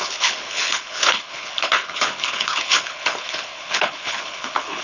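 Plastic food packaging crinkling and crackling as a printed label is peeled off the packet, in irregular sharp crackles and snaps.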